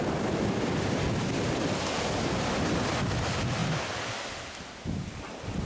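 Surf washing up the shore with wind buffeting the microphone; the rush eases off briefly about three and a half seconds in.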